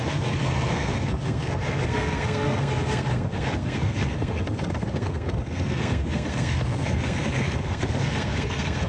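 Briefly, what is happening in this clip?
Steady rumble and rush of a moving express train heard from inside a passenger coach by the window: wheels running on the rails with wind noise, unbroken throughout.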